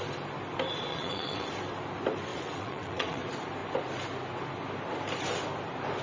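Flat metal spatula scraping and stirring whole spices as they dry-roast in a wide metal pan, with about four light clicks of the spatula against the pan over a steady background hiss.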